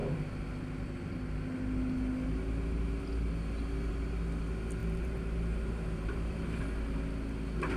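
Demolition excavator's diesel engine running steadily at work, with a low rumble underneath, and a single sharp bang about seven and a half seconds in.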